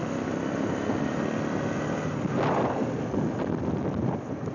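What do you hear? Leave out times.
Small vehicle engine running as it drives slowly along, its pitch rising and falling with speed, with wind buffeting the microphone in several gusts.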